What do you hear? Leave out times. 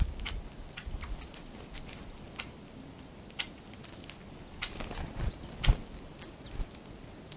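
Northern cardinals and sparrows feeding on loose birdseed right by the microphone: irregular sharp taps and clicks of pecking and scrabbling in the seed.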